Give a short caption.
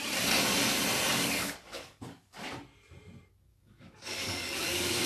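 Cordless drill boring into a pine stair-step board, likely drilling the holes for 6 mm wooden dowels.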